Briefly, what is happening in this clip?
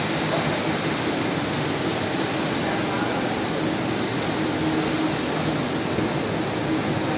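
EKO 198 sunflower seed roasting machine running.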